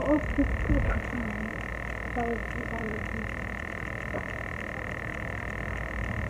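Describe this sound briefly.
A steady, high-pitched animal chorus from outdoors, unbroken throughout, under a few soft spoken words.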